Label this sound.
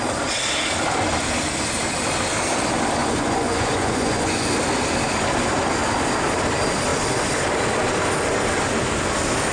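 steam locomotive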